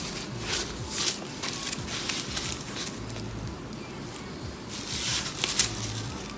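White protective paper wrapped around a new handbag's handles crinkling and rustling in short, irregular bursts as hands handle it, loudest about a second in and again near the end.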